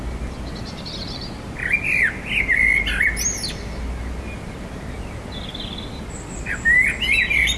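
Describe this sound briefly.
Dawn chorus recording.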